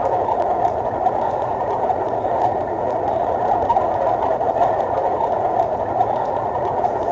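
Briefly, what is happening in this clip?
Steady, muffled rushing wash of underwater ambience from a live-wallpaper app's sound loop.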